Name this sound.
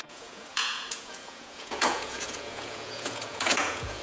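spanner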